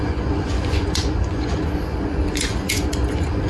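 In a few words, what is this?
toy car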